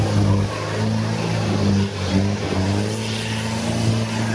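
Mitsubishi Pajero 4x4 engine run hard under load as it climbs a muddy slope, its pitch holding and then stepping up and down as the wheels spin and grip.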